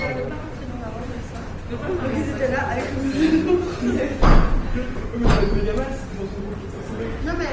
Centre, Ottignies-Louvain-la-Neuve, Belgique - Languages institute
In front of the languages institute (institut des langues vivante), end of a course. Students are discussing.
Ottignies-Louvain-la-Neuve, Belgium, 11 March